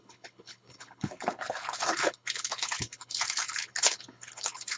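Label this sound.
foil wrapper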